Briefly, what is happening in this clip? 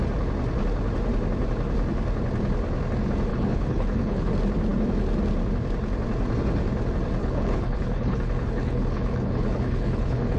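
Single-engine Grumman American AA-5 light aircraft's piston engine and propeller running steadily at low power, heard from inside the cockpit as the plane rolls slowly along the runway after landing.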